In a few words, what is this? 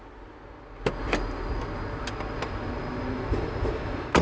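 car door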